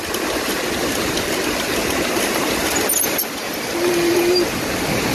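Surf breaking on the shore mixed with wind rushing over the microphone, a steady noisy wash, with a short steady tone about three and a half seconds in.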